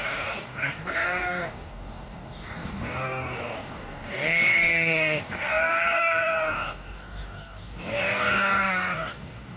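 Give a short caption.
Domestic sheep bleating, many calls from several animals at irregular intervals and sometimes overlapping, each call rising and falling in pitch.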